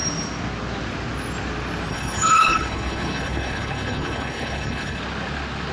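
Large vehicle engine running steadily, as from the parked fire tenders, over outdoor traffic noise. Two short high-pitched tones stand out, one at the start and a louder one about two seconds in.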